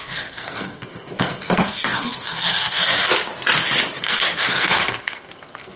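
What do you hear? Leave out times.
Paper wrapper being peeled and unwound from a cardboard tube of refrigerated croissant dough: crinkling and tearing in several bursts.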